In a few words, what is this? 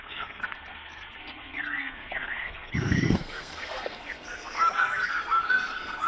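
bird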